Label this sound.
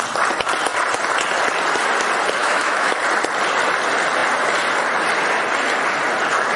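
applause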